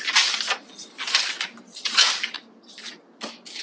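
Glossy magazine pages being turned and handled: paper rustling in a few separate swishes, the loudest about two seconds in.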